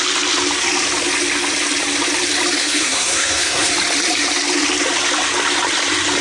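Steady trickle of water running over rock.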